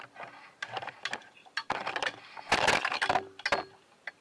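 Handling noise from recording gear: a fallen microphone being knocked about and picked up, a string of knocks and clatters with a louder scraping crash about three seconds in.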